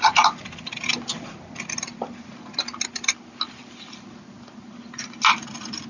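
Scissors snipping through fabric backed with fusible web: a scatter of short, quiet cuts, the sharpest a little past four and a half seconds in.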